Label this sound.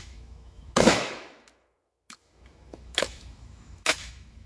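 shotgun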